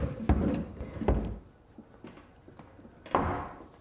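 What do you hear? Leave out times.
Knocks and thuds of a wooden chair being moved and climbed onto.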